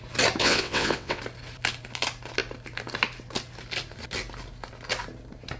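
A small paper-and-plastic packet being crinkled and torn open by hand: a run of irregular crackles that thins out toward the end.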